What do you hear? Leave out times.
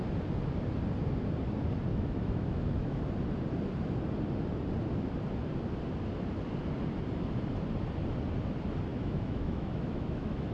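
Ocean surf washing steadily onto a beach, with wind rumbling on the microphone.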